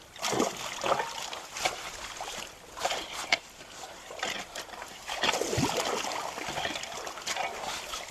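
Creek water sloshing and splashing irregularly around people wading at a culvert mouth as they pull and prod at a log-and-brush jam, with occasional sharp knocks.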